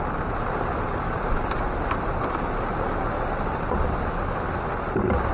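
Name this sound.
rain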